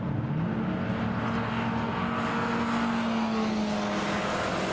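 Classic car engine accelerating down a race circuit straight and passing by. The engine note dips briefly just after the start, rises steadily, then falls slightly after about three seconds as the car goes past.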